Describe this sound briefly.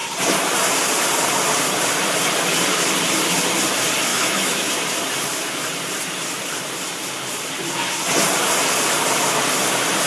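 Steady hissing rush of water flowing into the septic tank compartments.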